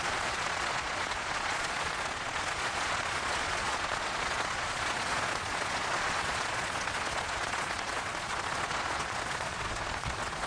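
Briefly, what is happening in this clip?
Steady rain falling on a pond's surface and the surrounding wet ground, an even hiss with no break.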